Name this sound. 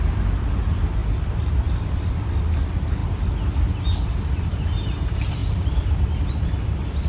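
insects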